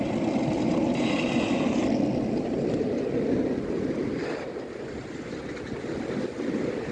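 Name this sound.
river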